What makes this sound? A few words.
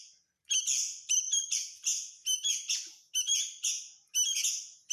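bulbul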